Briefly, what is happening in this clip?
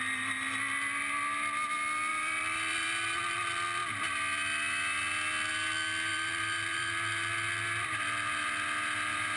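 Radical SR3 race car's engine heard onboard under hard acceleration.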